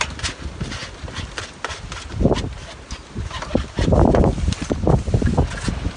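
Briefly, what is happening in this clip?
Strong, gusty wind buffeting the microphone.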